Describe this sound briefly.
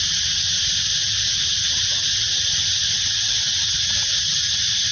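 Steady high-pitched drone of cicadas, unbroken and even, with a low rumble underneath.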